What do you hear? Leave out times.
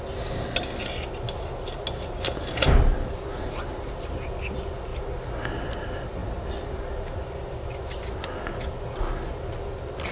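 Small metallic clicks, ticks and scrapes of piston rings being worked off a piston by hand.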